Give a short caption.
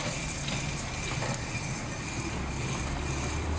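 Quarter-scale model streetcar running along its track with a steady low hum.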